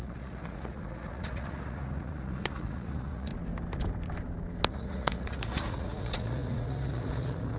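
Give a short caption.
Car engine running and road noise, heard from inside the cabin while driving slowly along a rough village road.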